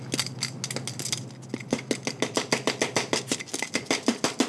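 Handheld noisemaker shaken, clacking in quick sharp clicks: faint and scattered at first, then louder and regular at about five or six clacks a second from about two seconds in.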